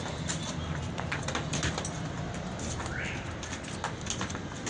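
Scattered sharp taps and knocks from two goats sparring on a concrete floor, with a short rising bird chirp about three seconds in.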